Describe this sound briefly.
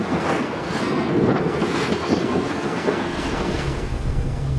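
A small sightseeing boat's engine running steadily while the hull splashes through waves, with wind buffeting the microphone.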